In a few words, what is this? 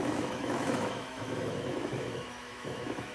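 hand mixer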